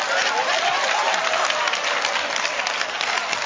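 Studio audience and contestants applauding steadily, with laughter mixed in.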